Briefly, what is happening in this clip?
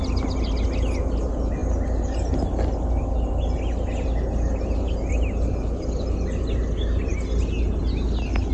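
Rural outdoor ambience: many small birds chirping on and off, a scattered chorus of short calls, over a steady low rumble.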